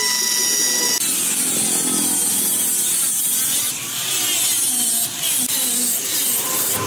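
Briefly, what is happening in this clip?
Electric power-carving tools on hardwood, an angle grinder with an abrasive disc and a die grinder, whining at high speed, the pitch dipping and recovering as they bite into the wood, with several abrupt breaks.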